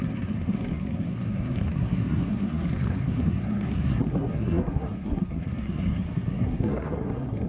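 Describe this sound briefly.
Supercharged front-engine dragster's engine running with a steady low note.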